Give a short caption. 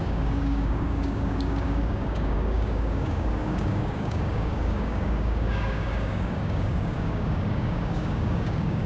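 Steady road-traffic rumble from passing vehicles.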